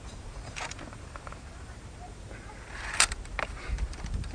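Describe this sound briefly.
Climbing gear and boots on rock during a via ferrata descent.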